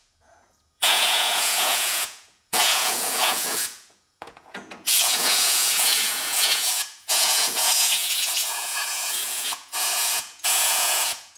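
Compressed-air blow gun blowing dust out of a side-by-side's clutch: a loud hiss in about eight blasts of one to two seconds each, starting and stopping sharply.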